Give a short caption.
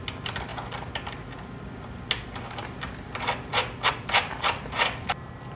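Small metallic clicks and clinks of a nut being turned by hand onto a 3/8-inch steel bolt through a wooden beam.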